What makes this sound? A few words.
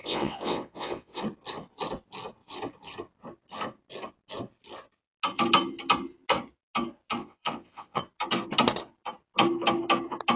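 ratchet wrench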